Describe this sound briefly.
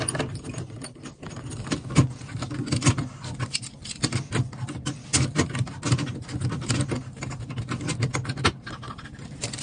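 Clicks, clinks and scrapes of pliers and metal and plastic valve parts as a Moen Posi-Temp shower valve is taken apart and its cartridge pulled.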